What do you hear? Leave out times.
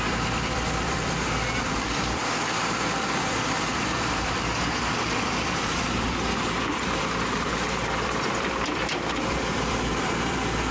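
Diesel engine of a Samsung wheeled excavator running steadily while it loads dirt into a dump truck, its low rumble strengthening and easing as the machine dumps, swings and digs.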